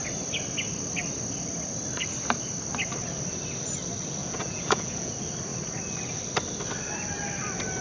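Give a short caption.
Steady high-pitched insect trilling, cricket-like, running unbroken, with scattered short chirps and a few faint clicks over it.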